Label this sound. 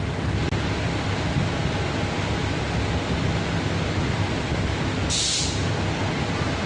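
diesel railcar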